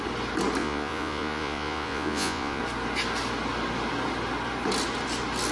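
A hand wrench working the Torx bolts of a snowmobile's chain case cover to break them loose: two sharp metallic clicks, about half a second in and about five seconds in, with a few faint ticks between, over a steady shop hum.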